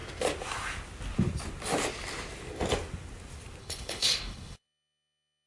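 A small box with a metal latch being handled: a few light knocks and scrapes, then a sharp click about three and a half seconds in. After that the sound cuts off completely.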